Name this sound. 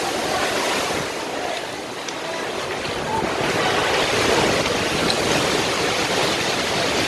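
ocean waves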